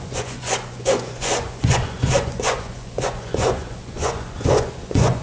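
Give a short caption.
Paintbrush scrubbing on a stretched canvas.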